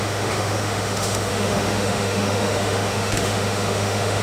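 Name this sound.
kitchen machinery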